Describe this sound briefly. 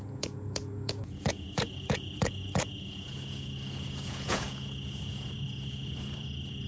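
A tent stake hammered into the ground: a few light taps.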